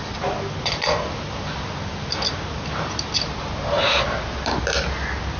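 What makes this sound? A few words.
phone disassembly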